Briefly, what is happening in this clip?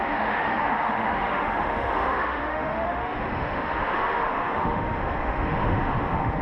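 Electric scooter on the move: a thin motor whine rises and falls in pitch as it speeds up and slows.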